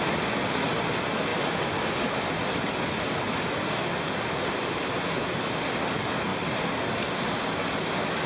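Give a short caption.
Flood-swollen Credit River rushing through rapids and over a waterfall: a steady, loud wash of white water.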